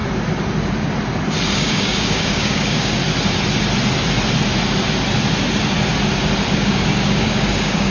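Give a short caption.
Southeastern Class 395 Javelin electric train standing at the platform with a steady low hum from its onboard equipment.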